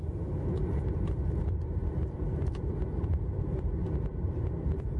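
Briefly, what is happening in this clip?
Cabin noise of a Boeing 737-900ER taxiing, heard from a window seat over the wing: a steady low rumble with its CFM56 engines at idle thrust.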